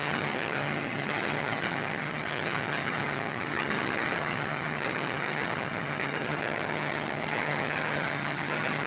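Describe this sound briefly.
D18E-602 diesel locomotive hauling a freight train past at close range.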